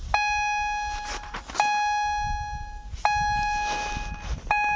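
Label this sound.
crossing bell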